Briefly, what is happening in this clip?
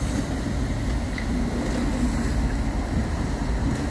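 Ol49-69 steam locomotive and its passenger coaches rolling past, a steady rumble of wheels on the rails with a few faint knocks.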